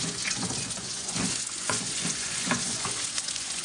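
Egg-battered jeon sizzling in oil in a frying pan, with a steady hiss, while a slotted spatula scrapes and taps against the pan several times as the pieces are turned.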